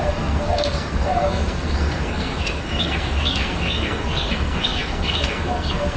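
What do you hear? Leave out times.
Birds calling in the background: short repeated notes in little runs.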